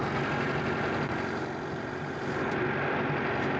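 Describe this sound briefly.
Engine idling steadily, heard close up in the engine bay with the radiator filler neck open. The check is for coolant being pushed out, which the mechanics link to a leaking cylinder head.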